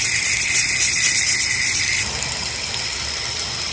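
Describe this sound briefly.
Water from a garden hose splashing and trickling over a turtle's shell as it is scrubbed with a toothbrush, in short clips that change abruptly.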